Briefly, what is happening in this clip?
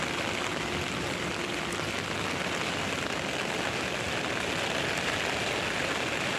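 Heavy rain falling steadily on a wet street and pavement: a dense, even hiss that holds at the same level throughout.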